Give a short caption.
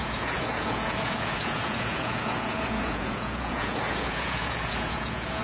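Street traffic noise: a steady rumble of cars and engines.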